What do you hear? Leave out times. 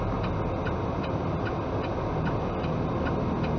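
Truck cab interior: the diesel engine running steadily with road noise as the truck creeps along in slow traffic, with a light regular ticking.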